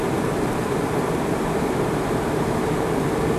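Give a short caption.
Car cruising at steady motorway speed, heard from inside the cabin: a steady engine drone over tyre and road noise.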